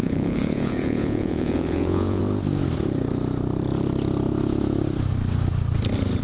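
Motorcycle engine on the trail bike carrying the camera, pulling hard with its note rising. About two seconds in, a gear change drops the pitch. It then runs steadily and eases lower about five seconds in.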